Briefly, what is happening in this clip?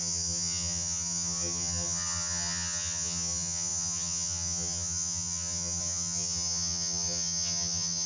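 Steady high-pitched insect chorus, droning without a break and swelling slightly now and then.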